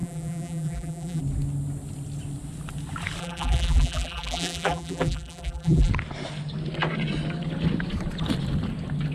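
Cast net hauled out of lake water, splashing and dripping, then dropped onto wooden dock planks with two heavy thumps about three and a half and five and a half seconds in. A steady low engine hum runs underneath before and after.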